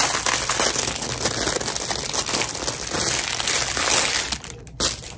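Packaging crinkling and crackling as it is opened by hand, stopping just before the end with one last crackle.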